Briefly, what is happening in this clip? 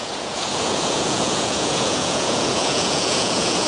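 Sea surf from a 2.5–3 foot swell breaking on the beach and against the foot of a sea wall.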